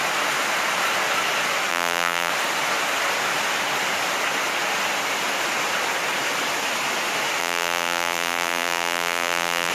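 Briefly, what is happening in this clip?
Heavy rain falling steadily on a gravel yard and tree leaves, a dense even hiss with no letup.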